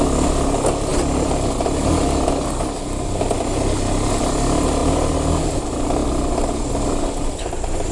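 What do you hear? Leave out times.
Motorcycle engine running at low speed over a rough, rocky dirt track.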